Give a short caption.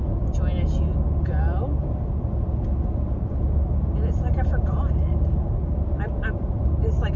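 Steady low road and engine rumble inside the cabin of a moving SUV, with a woman talking over it throughout.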